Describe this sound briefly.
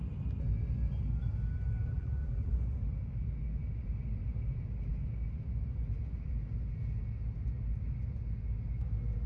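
Shinkansen running at speed, heard from inside the passenger car as a steady low rumble with a faint high tone above it.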